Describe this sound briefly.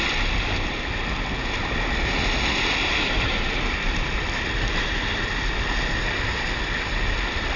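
Rushing river rapids around an inflatable kayak, with paddle strokes in the water.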